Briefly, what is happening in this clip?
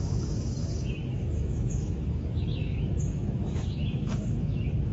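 Outdoor ambience: scattered short bird chirps over a steady low rumble.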